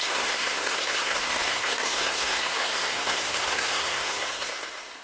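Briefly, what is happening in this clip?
A steady rain-like hiss fades in.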